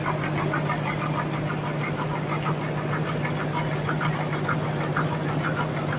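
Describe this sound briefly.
Band sawmill running steadily with its blade cutting through a large log.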